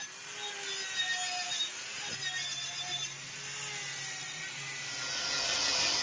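Handheld angle grinder with a sanding disc running against an aluminium alloy wheel rim, smoothing down the repaired area. It gives a steady hiss with a faint wavering motor whine, and gets louder about four and a half seconds in.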